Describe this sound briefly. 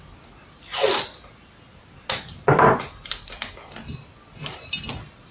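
Blue painter's tape being pulled and pressed around a lamp's bulb holder.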